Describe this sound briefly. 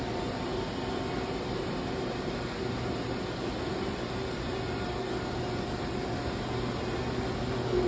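Steady hum of powered industrial machinery in a machine shop: an even drone carrying a few steady tones.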